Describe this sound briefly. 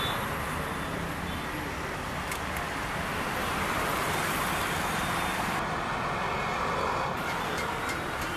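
Steady roadside traffic noise that swells a little and eases, with a few faint clicks.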